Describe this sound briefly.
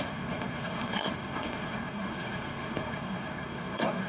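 Magnetic balls clicking and clacking against each other as magnet-ball pieces are set down and stacked by hand.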